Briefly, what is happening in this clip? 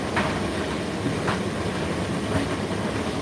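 Indesit IDC8T3 condenser tumble dryer running: a steady low rumble of the motor and turning drum, with irregular sharp clicks and knocks.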